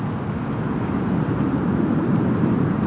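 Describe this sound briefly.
Wind blowing across an exposed hillside and over the phone's microphone.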